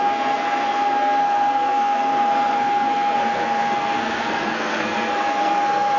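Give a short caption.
Smoke alarm sounding one steady, unbroken tone over a loud hiss.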